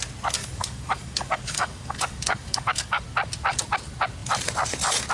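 Red-legged partridges calling: many short, sharp calls, several a second, crowding into a dense run about four and a half seconds in. A steady low hum runs underneath.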